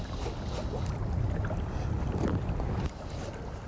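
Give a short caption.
Wind rumbling on the microphone over the steady flow of river water around a wading angler.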